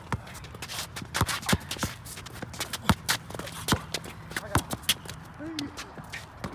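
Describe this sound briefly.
A basketball bouncing on a concrete court, with players' feet shuffling and scuffing; the bounces are sharp and irregular.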